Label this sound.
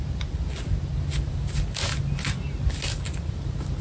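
plastic bag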